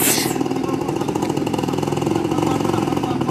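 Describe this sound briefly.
Motorcycle engine running and drawing nearer, growing steadily louder.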